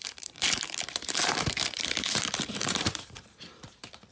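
Wrapper of a 2017 Panini Playoff football card pack being torn open and crinkled by hand: a dense crackling rustle lasting about two and a half seconds, trailing off toward the end.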